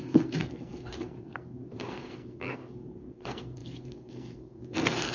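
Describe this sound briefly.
Tissue paper rustling and crinkling as sneakers are handled in their shoebox.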